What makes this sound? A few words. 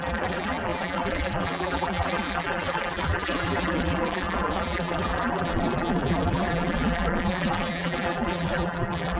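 truck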